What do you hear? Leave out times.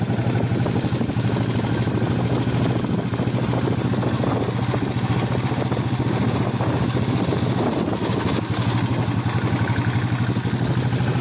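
Royal Enfield Bullet's single-cylinder four-stroke engine running steadily under way, its firing pulses coming as a rapid, even thump.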